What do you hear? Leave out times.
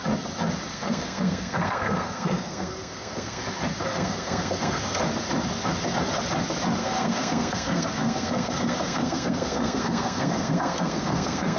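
LSWR O2 class 0-4-4 tank locomotive working a passenger train.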